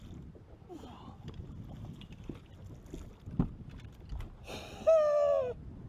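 A man's long triumphant yell about four and a half seconds in, one held call falling slightly in pitch, the loudest sound here. Just before it a dull thump as the landing net with the bass comes aboard, over steady wind and water noise on the boat deck.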